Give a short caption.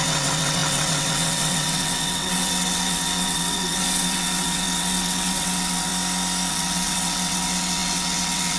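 4-axis CNC wood lathe turning a wooden spindle: a steady, loud machine hum under a continuous hiss of the cutter shaving the spinning blank.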